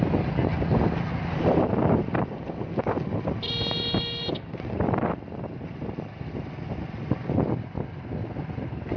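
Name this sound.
motorcycle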